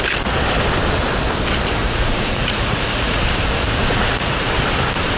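Aluminium foil crinkling in a quick cluster of sharp clicks as the foil lid is peeled off a foil tray on the coals, then a steady rushing outdoor background with a few sharp crackles from the burning wood and coals.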